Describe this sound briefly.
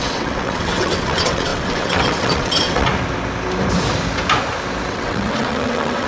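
Mack LEU garbage truck's diesel engine running.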